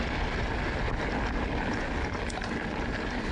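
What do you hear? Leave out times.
Enduro mountain bike descending a dirt trail: a steady rush of wind on the microphone and tyre noise, with scattered clicks and rattles from the bike.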